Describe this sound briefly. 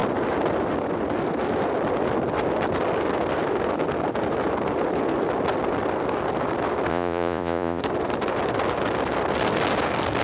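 Steady wind noise buffeting the microphone aboard a small wooden motorboat under way on a river, mixed with the even rush of water and engine noise.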